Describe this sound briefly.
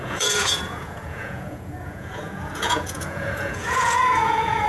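Three sharp metallic clinks against an aluminium pressure cooker as handfuls of chopped greens are dropped in by a bangled hand.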